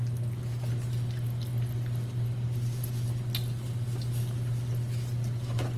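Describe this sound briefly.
Eating sounds at the table: chewing with a few light clicks of a fork on a plate, over a steady low hum.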